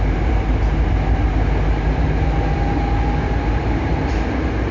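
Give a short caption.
Yokohama Municipal Subway 3000S train with Mitsubishi IGBT-VVVF traction control, heard from inside the car as it pulls away from a station.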